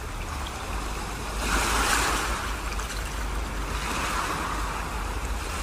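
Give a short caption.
Outdoor seaside ambience.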